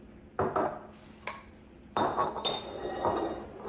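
Glass bottles clinking and knocking as they are handled and set down on a countertop: about six sharp clinks over three seconds, each ringing briefly, the loudest two a little past halfway.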